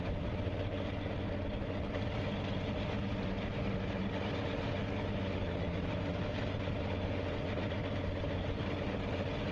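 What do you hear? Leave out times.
Fishing boat's engine running steadily at idle, an even drone.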